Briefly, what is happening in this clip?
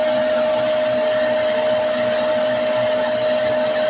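Upright bagless vacuum cleaner switched on.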